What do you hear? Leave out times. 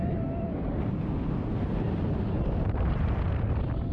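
Loud wind rushing over the camera microphone as a steel roller coaster train, the Diamondback, drops and races along its track.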